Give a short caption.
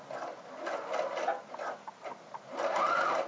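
Electric sewing machine sewing a straight seam at a gentle pace through gathered fabric.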